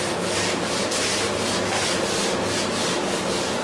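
Whiteboard eraser rubbing across a whiteboard in quick back-and-forth strokes, several a second, wiping off marker writing.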